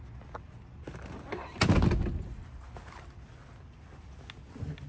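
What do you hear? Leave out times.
Handling noise of someone moving about inside a car's cabin.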